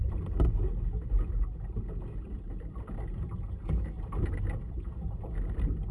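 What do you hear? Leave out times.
Gusty wind buffeting the camera microphone with a low rumble, over choppy water lapping against a small boat's hull.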